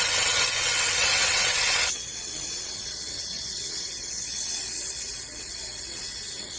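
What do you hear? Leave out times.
Makita cordless drill spinning a wire wheel brush against the copper header of a boiler heat exchanger, scrubbing it clean before soldering.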